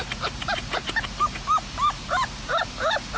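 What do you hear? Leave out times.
A husky-type puppy's short, high whimpering yips, each one rising and falling in pitch.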